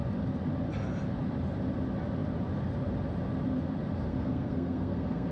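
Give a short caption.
Steady cabin noise in cruise aboard an Embraer 190: a constant rush of airflow with the hum of its GE CF34 turbofan engines, heard from inside the cabin.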